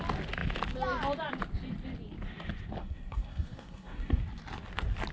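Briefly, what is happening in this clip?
Scuffing and scraping of a climber's hands and shoes on granite boulders, over a low rumble of handling noise on a body-worn action camera.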